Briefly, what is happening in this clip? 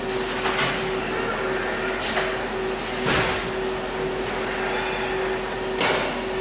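Robotic palletizer at work.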